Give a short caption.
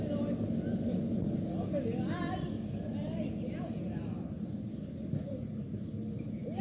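Distant voices of football players calling out across the pitch over a steady low rumble.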